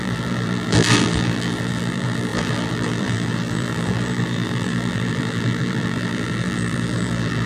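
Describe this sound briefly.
A railroad tie-unloading machine running steadily, with a few heavy clunks as used ties are handled.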